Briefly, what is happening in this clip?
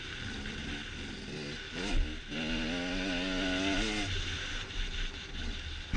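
Enduro motorcycle engine revving hard, its pitch climbing and dropping back again and again as the rider accelerates and backs off over the dirt track, heard on board with wind rushing on the microphone.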